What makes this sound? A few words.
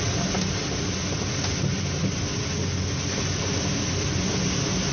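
wind noise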